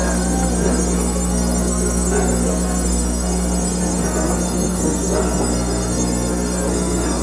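Steady electrical mains hum on an old analogue broadcast recording, with faint background voices from the bowling alley.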